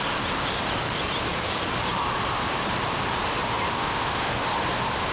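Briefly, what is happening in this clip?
Crickets chirping steadily in an even, high-pitched pulse.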